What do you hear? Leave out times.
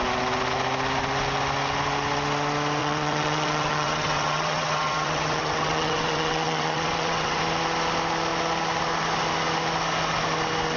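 A Bambino kart's small 50cc two-stroke engine heard from on board, running at steady high revs.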